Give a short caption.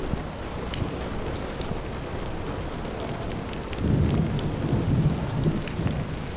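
Steady rain falling on an umbrella and the forest leaves, many separate drops ticking over an even hiss.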